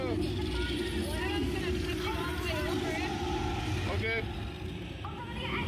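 A steady low rumble with short, high gliding calls or cries over it, repeating every second or so.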